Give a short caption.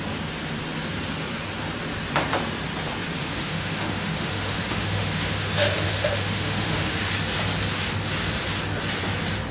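Steady hiss and low hum of a working kitchen.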